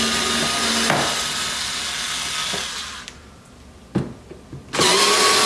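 Compact cordless driver whirring as it backs out T15 Torx screws from the wheel-well liner. It runs for about three and a half seconds, stops for a gap with a few clicks, then starts a second run that rises in pitch as it spins up.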